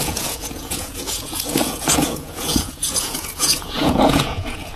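Irregular crunching and scraping of pine-needle litter and soil as níscalos (saffron milk caps) are uncovered and picked by hand from the forest floor, with a louder burst about four seconds in.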